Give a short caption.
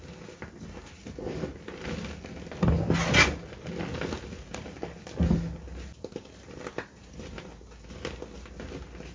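Hands crushing and crumbling a large heap of dry gym chalk: a dusty, crumbly crunch with irregular crackles as lumps break, several louder crunches along the way.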